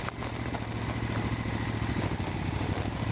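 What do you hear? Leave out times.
KTM 950 Adventure S's V-twin engine running at low speed on a dirt track, with crackle from the tyres and the ride.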